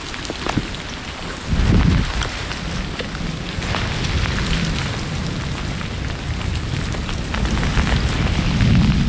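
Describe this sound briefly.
Rain pattering on a cyclist and his camera during a ride on a wet towpath: a steady hiss broken by about five short low thumps.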